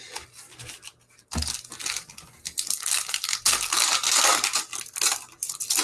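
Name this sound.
card pack wrapper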